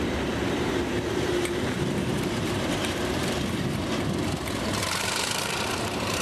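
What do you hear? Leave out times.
Pair of Class 37 diesel locomotives passing at close range, their English Electric V12 engines running loud and steady.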